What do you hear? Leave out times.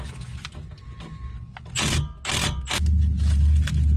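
Ratchet wrench clicking in short runs as the exhaust X-pipe flange bolts are loosened.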